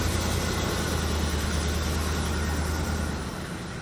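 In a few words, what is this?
truck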